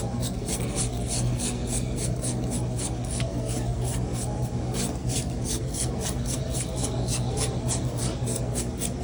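Small fan paintbrush dabbing and scratching in quick, even strokes, about three or four soft ticks a second.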